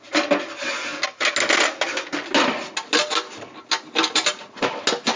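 Old pressed-steel tool box being closed and handled: a quick, irregular run of sharp metal clanks and clicks from the lid, the socket tray and the latch.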